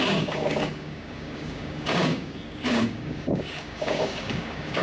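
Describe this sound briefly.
A cordless drill-driver run in short bursts, about seven in all, backing out screws that hold boards to a barn wall. A steady low hum runs underneath.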